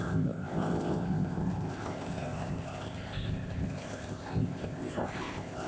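City road traffic: motor-vehicle engines running steadily under a constant rush of tyre and road noise, with a few brief knocks near the end.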